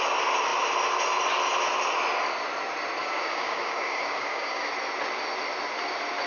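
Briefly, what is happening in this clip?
SNCF BB 67400 diesel-electric locomotive running slowly past under power, hauling Corail coaches, its engine and the rumble of wheels on rail steady throughout.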